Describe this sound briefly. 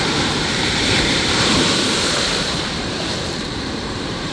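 Sea surf breaking and washing up a sandy beach.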